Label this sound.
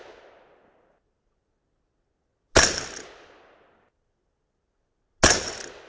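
rifle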